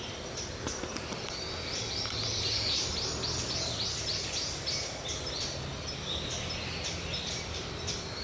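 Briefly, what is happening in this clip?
Small birds chirping and calling over a steady outdoor hiss.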